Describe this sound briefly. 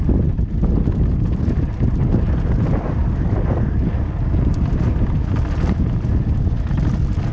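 Wind buffeting the rider's action-camera microphone during a fast mountain-bike descent on a dirt trail, with the bike's tyres rumbling and frequent small knocks and rattles over the bumps.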